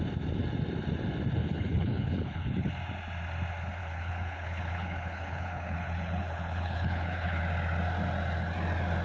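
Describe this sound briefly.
Sonalika DI-50 RX tractor's diesel engine running steadily under load as it pulls a rotary tiller through the soil.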